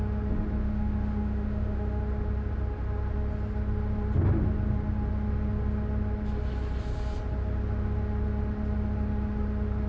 Soundscapes > Other
250810 202810 PH Ferry boat docking and unloading
Ferryboat docking and unloading. I made this recording from the deck of a ferryboat docking in the harbour of Calapan city (Oriental Mindoro, Philippines). First, one can hear some cars starting while the ship gets ready for docking. Then, several machineries will be activated (anchor, doors opening, and more), and the vehicles will start to exit. Recorded in August 2025 with a Zoom H5studio (built-in XY microphones). Fade in/out applied in Audacity.
machinery, noise, bang, atmosphere, ferry, ship, ferryboat, field-recording, unloading, loud, trucks, unload, port, vehicles, engine, cars, Calapan-city, Philippines, heavy, noisy, motorcycles, machine, docking, boom, dock, harbour, boat, pier, voices